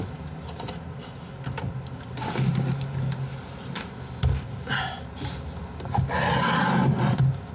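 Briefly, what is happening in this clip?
A few scattered sharp clicks of a computer keyboard and mouse, with two brief low, muffled sounds in between.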